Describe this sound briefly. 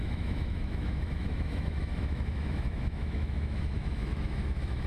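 Cruiser motorcycle engine running under way, heard from on the bike, with wind rushing over the microphone.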